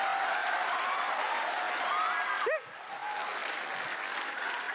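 Studio audience applauding and laughing, with a brief shout about two and a half seconds in. After that the applause eases off a little.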